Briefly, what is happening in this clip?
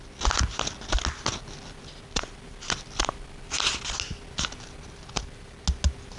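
Scissors cutting cold-shrink tape into short pieces, with the tape crackling as it is handled: a run of irregular sharp snips and clicks.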